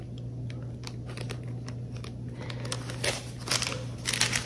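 Clear plastic bag crinkling as it is handled and set down, with a cluster of crinkles and light clicks in the last two seconds, over a low steady hum.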